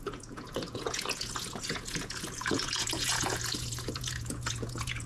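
Beef broth and seasonings sizzling and crackling in a hot cooking pot, a steady patter of small pops over a hiss, busiest about halfway through.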